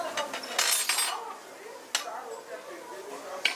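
Metal serving tongs clinking against china bowls while picking out mint leaves and lemon slices. A short clattering rattle comes about half a second in, and two sharp clicks come later.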